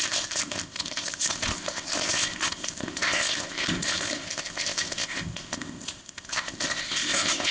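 Foil Pokémon booster pack crinkling and tearing as it is opened by hand, with the cards rustling between the fingers; irregular crackling that eases briefly a little past the middle.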